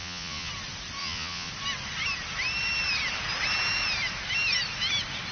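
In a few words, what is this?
seagull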